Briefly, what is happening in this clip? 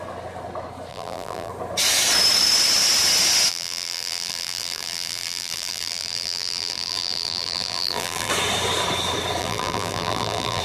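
Portable air-driven water well drilling rig at work.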